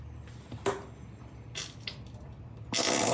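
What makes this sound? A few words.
squeeze bottle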